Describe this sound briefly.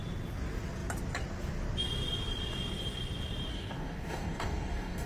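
A few sharp metal clicks and clinks as the new oil filter is tightened by hand and with a wrench.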